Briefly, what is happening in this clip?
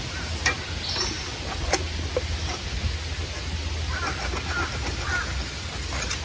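Scattered light clicks and taps of a flat metal scraper being handled on a tractor engine's cylinder block, over a low steady rumble.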